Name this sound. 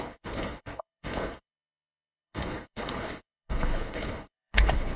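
mouse click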